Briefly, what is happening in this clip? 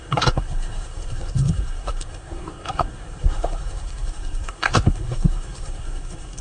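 Scattered light clicks and scrapes of screws being backed out with a small Phillips #1 screwdriver and handled on the plastic front baffle of a Bluetooth speaker.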